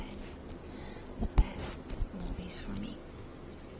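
A woman whispering close to a microphone, with short sharp hisses on her consonants. A low thump about one and a half seconds in, as her hand knocks the microphone.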